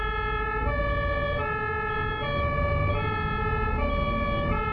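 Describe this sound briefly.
German ambulance two-tone siren (Martinshorn) sounding continuously, switching evenly back and forth between a high and a low pitch, with low road rumble beneath.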